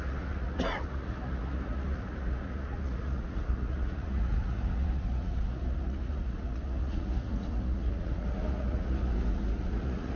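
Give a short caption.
Road traffic.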